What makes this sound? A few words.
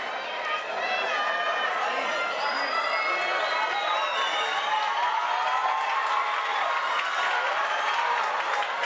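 crowd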